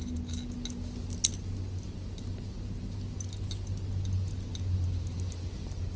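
Small metal tags on a cat's collar jingling and clinking as the cat is scratched under the chin, with one sharp clink about one and a half seconds in, over a low steady hum.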